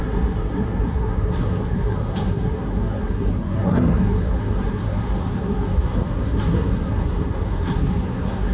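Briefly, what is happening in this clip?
Car ferry at the quay.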